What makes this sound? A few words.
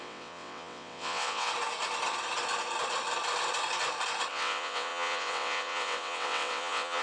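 band saw, bench grinder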